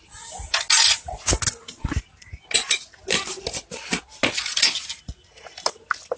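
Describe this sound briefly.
A run of sharp clinks and knocks from utensils against a clay pot as ground spice paste is added to the pot.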